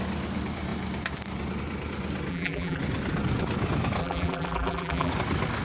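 Wind buffeting the microphone of a moving bike, with low rumble from tyres rolling on a rough concrete road surface. A steady hum fades out in the first half second.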